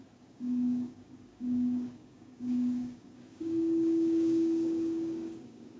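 Workout interval timer beeping a countdown: four short beeps about a second apart, then one long, higher-pitched beep of about two seconds marking the change to the next interval.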